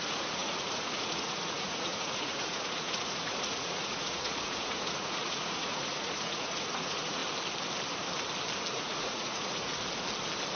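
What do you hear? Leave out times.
Steady rain ambience, an even patter of rain that does not change.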